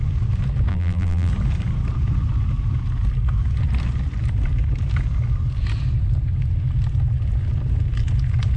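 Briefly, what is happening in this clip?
Mountain bike riding a dirt singletrack: a steady low rumble of wind and ride noise on the microphone, with frequent clicks and rattles from the bike jolting over bumps.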